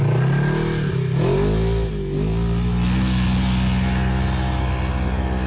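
Dirt bike engine running hard and close up, very loud. About one and a half seconds in, the pitch dips and climbs again as the throttle is worked, then holds steady at high revs, easing slightly near the end.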